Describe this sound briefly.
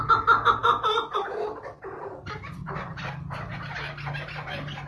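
Caged chukar partridge (a 'lal' keklik) calling in long runs of rapid, repeated notes.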